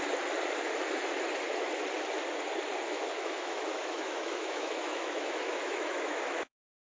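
Fast-flowing stream water rushing steadily, with a brief gap of total silence about six and a half seconds in.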